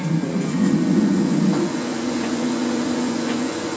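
Electric guitar notes left ringing through the amplifier: a low, steady sustained drone with no strumming or beat, with one held note through the second half.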